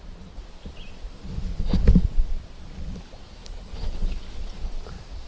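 Wind rumbling on an outdoor camera microphone, with rustling handling noise, a louder scuff about one and a half seconds in and a short click near the end.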